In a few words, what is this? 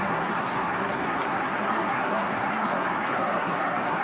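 water tap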